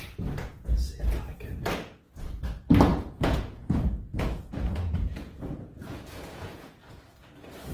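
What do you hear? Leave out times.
Irregular knocks, taps and clatter of hand tools and small objects being picked up and set down.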